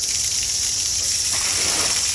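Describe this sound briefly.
Water from a hose spraying and splashing onto an elephant's feet and the ground, a steady hiss.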